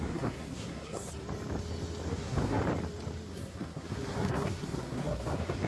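Wind buffeting the microphone over the steady low rumble of a moving vehicle, with louder gusts about two and a half seconds in and again near four and a half seconds.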